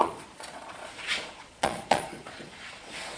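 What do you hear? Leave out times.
Plastic-backed post cover being worked into place on a tractor cab's corner post: a series of sharp plastic clicks and knocks with some scraping.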